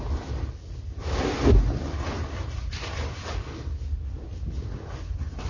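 Tent fabric rustling in irregular swishes as it is handled and folded, with a soft thump about two seconds in.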